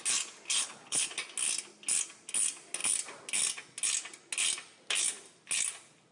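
Socket ratchet clicking in short, even bursts, about two a second, as a 10 mm nut is tightened firmly. A pause near the end is followed by one last burst.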